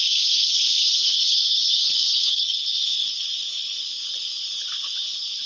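Chorus of cicadas: a loud, steady, high-pitched drone that eases somewhat about halfway through.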